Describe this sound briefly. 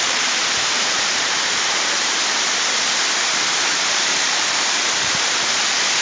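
Small mountain waterfall splashing down over rocks: a steady, dense rush of water.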